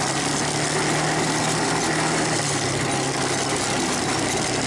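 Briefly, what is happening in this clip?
Honda Recon 250 ATV's single-cylinder four-stroke engine running while the quad is ridden.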